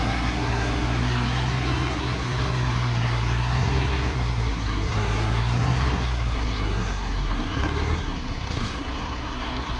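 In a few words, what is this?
diesel engine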